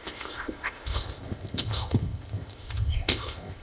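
Metal spatula stirring curry in a steel wok, clinking sharply against the pan a few times, with dull low thuds in between.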